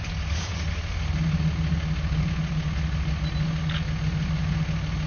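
Hot rod roadster's engine idling steadily with a low rumble. Two brief louder noises about a second apart break in near the start.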